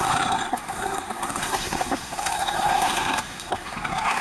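Hand deburring of a small machined metal part: uneven stretches of metal scraping, with one sharp click near the end.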